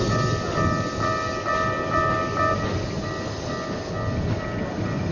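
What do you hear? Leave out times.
Japanese level-crossing warning bell ringing steadily while Keikyu trains run over the crossing with a clatter of wheels on rail.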